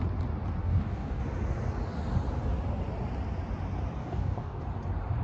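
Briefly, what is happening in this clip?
A car driving past over the crossing, its tyre and engine noise fading away. Wind buffets the microphone under it.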